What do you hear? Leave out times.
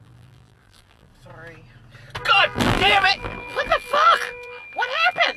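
A car bumping into the back of a pickup truck.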